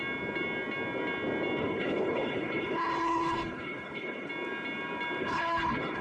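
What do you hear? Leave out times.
Railroad crossing bells ringing on and on while a light rail train rumbles on the tracks.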